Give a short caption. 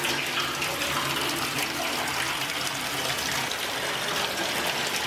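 Water running hard from a faucet into a stainless steel wash sink, filling it for sanitizer solution.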